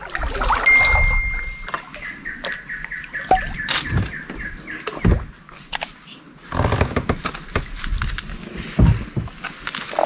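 Kayak nosing in under low, leafy tree branches: leaves brushing and scattered knocks and clicks against the plastic hull and gear, with a steady high-pitched whine behind it.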